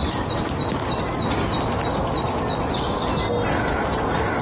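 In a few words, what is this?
bird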